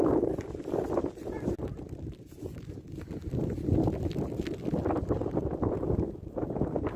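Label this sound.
wind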